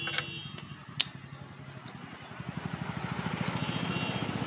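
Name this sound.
motorcycle engine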